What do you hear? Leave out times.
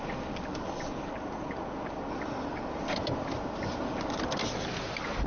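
Steady road and engine noise inside a moving car's cabin, with a faint regular ticking.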